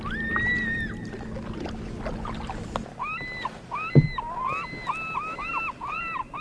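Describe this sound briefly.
Otters calling.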